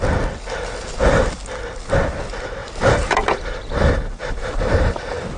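Footsteps scuffing and crunching on loose dirt, rocks and brush, about one step a second, as a person scrambles down a steep slope, with heavy breathing.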